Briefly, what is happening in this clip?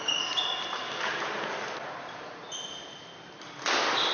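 Table tennis ball clicking back and forth off bats and table during a rally, with brief sneaker squeaks on the hall floor.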